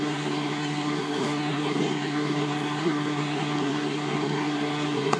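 Z-axis stepper motor of a QIDI Tech Shadow 5.5s resin 3D printer humming steadily as it raises the build plate on its lead screw.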